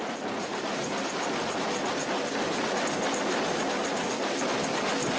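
Carnival samba percussion group playing: a loud, dense, steady clatter of drums and shakers.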